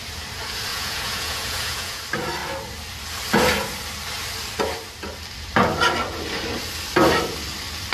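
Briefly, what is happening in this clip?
Ground elk with onion, tomatoes and green chiles sizzling on a Blackstone steel flat-top griddle.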